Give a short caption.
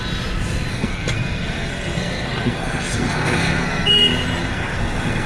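Road traffic heard from inside a moving vehicle: a steady engine and road rumble, with several short horn honks.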